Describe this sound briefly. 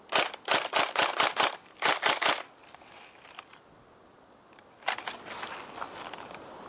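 Tokyo Marui Next Gen G36K electric airsoft rifle firing.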